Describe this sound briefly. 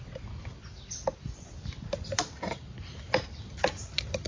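Scattered sharp taps and clinks of bowls and utensils being handled on a table, coming at irregular intervals.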